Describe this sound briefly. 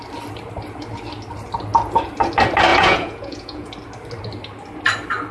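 Spatula scraping and tapping around the inside of a kadhai as ghee melts in it: scattered light scrapes and clicks.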